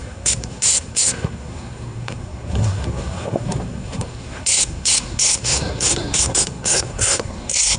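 Ratcheting screwdriver with a T30 Torx bit clicking in short bursts as it drives down the screws of a plastic engine cover, a quick run of strokes in the second half. A soft low knock comes about three seconds in.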